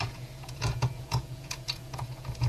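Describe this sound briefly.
Irregular light clicks and ticks of a hand screwdriver working Phillips screws out of a plastic hub case.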